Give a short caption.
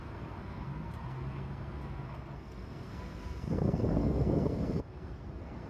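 Steady vehicle rumble.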